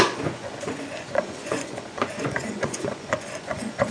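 A small hand tap being twisted into a plug in a lock cylinder's pin chamber, cutting a thread: faint, irregular clicking and ticking of metal on metal. A sharp click just after the start is the loudest sound.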